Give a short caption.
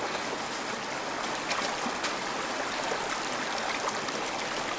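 Stream water running and trickling over stones, steady and growing a little louder.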